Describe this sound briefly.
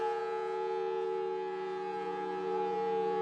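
Federal Signal Thunderbolt 1003 rotating civil-defense siren sounding a steady alert tone made of several held tones together, rising and falling in loudness as the horn turns.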